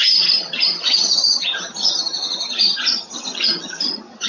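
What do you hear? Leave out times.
Small birds chirping: many short, high calls in quick runs with brief pauses between them.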